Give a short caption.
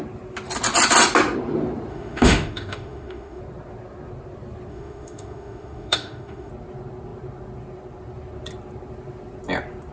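Metal spoon clinking and tapping against glass canning jars filled with pineapple and water.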